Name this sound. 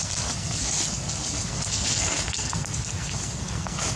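rustling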